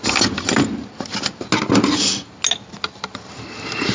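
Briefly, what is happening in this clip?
Plastic and metal parts of a partly dismantled Stihl MS 170 chainsaw clicking, rattling and scraping as they are worked apart by hand.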